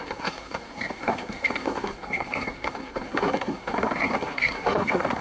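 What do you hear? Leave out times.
Horse-drawn covered wooden wagon rolling along a forest track, with a busy clatter of wheels, hooves and footsteps and short creaking squeaks from the wheels and frame. The sound grows louder as the wagon draws near.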